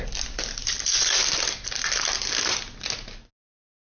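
Foil trading-card pack wrapper crinkling and tearing as a pack is opened by hand. It is loudest about a second in and stops abruptly about three and a half seconds in.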